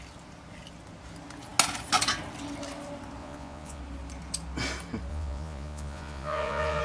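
A stainless steel feed pot and the chain it hangs from clinking as guavas are knocked and dropped into it, with two sharp clinks about two seconds in and another near five seconds. Near the end a rooster starts crowing.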